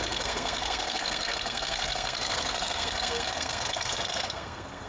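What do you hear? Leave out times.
Butterfly domestic sewing machine stitching steadily at speed through a strip of fabric.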